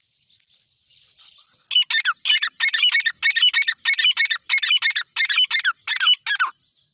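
Grey francolin (teetar) giving its loud territorial call: a rapid series of ringing, repeated phrases, about two to three a second, starting about one and a half seconds in and lasting nearly five seconds. Each phrase ends in a falling note.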